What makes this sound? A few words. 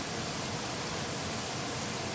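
hiss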